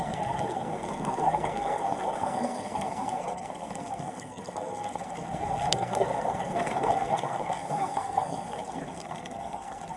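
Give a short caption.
Muffled underwater ambience picked up by a submerged camera.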